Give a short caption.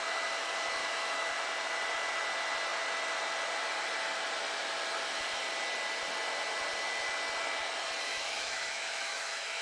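Handheld hair dryer blowing steadily: a continuous rush of air with a steady high tone in it, running without a break.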